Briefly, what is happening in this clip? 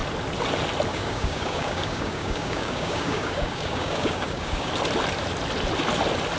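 Lake ambience: wind with moving, lapping water, a faint steady wash with small irregular splashes.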